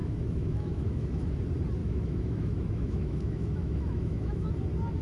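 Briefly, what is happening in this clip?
Steady cabin noise of a Boeing 787-8 Dreamliner in flight, from the airflow and its GEnx-1B engines, strongest in the low pitches and unchanging throughout.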